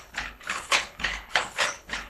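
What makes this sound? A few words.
loom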